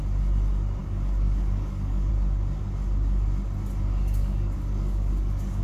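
A steady low machine hum made of several pitched layers, swelling and fading about once a second, with a few faint light clicks around three and a half to four and a half seconds in.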